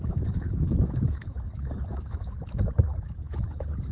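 Wind rumbling on the microphone while water laps and splashes against a plastic kayak's hull as it moves along, with scattered light knocks.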